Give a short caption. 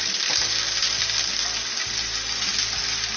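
Melted butter sizzling in a hot pan.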